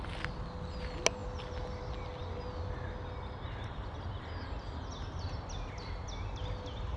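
Small songbirds chirping, many quick high falling notes, over a steady low rumble. A single sharp click about a second in.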